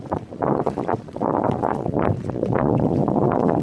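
Waterfront ambience: wind buffeting the microphone in uneven gusts, with the sound of water moving, rising and falling in irregular surges.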